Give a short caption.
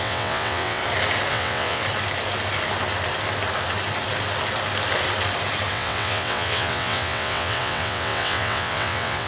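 Masala gravy sizzling steadily in a frying pan, with a few faint taps from the spatula as the boiled eggs are turned.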